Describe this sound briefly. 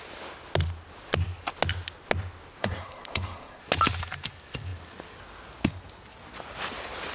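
Short-handled axe chopping wood on a stump chopping block, splitting small logs into kindling.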